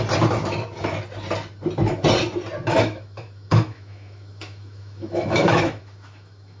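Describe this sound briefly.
Dishes, pots and cutlery clinking and clattering in irregular bursts, over a steady low hum.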